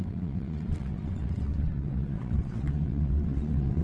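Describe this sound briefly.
Cabin noise of a Boeing 737-800 on landing.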